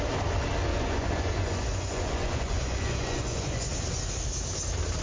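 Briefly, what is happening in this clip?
Freight train's enclosed autorack cars rolling past close by: a steady, heavy rumble of wheels on rail with clacking over the joints.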